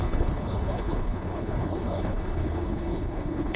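Inside a moving car: a steady low rumble of tyres and engine on the road, with a voice talking faintly underneath and a couple of light clicks.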